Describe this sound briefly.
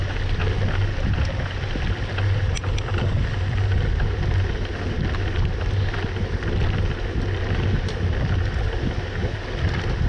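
Mountain bike rolling fast over a dirt road: steady low tyre rumble, with wind buffeting the camera's microphone and a few sharp rattles from the bike.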